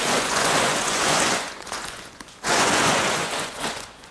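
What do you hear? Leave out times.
Large plastic mailing bag rustling and crinkling as it is shaken and waved about.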